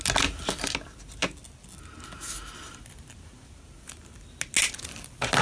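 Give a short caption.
Flush cutters snipping through the wire leads of a fused clapton vape coil: a few sharp snips, with quieter handling rustles between them.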